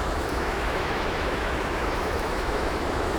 dry grass, broken trees, high stems, it seems there were high waters here recently